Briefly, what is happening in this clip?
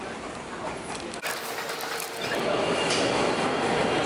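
Subway station noise with background voices.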